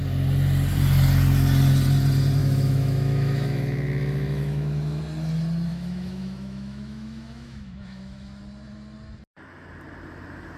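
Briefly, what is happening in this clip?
Motorcycle engines passing through a bend one after another, their pitch falling as the riders roll off and rising again as they accelerate away.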